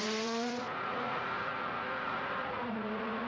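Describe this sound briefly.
Peugeot 405 Turbo 16 GR's turbocharged four-cylinder rally engine at full throttle.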